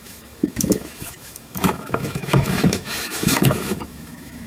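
Manga volumes handled in a cardboard shipping box and lifted out: a scatter of light knocks, scrapes and rustles.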